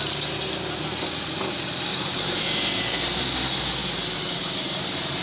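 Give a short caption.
Several motorcycle engines running at riding speed.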